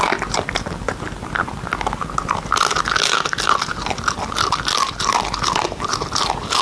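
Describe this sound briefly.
Miniature dachshund crunching and chewing a crunchy dog treat.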